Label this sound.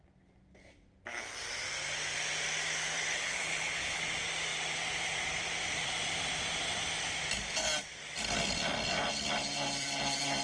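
angle grinder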